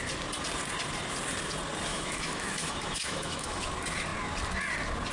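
Footsteps walking on a brick-paved path, with one sharp tap about halfway through and a single bird call near the end.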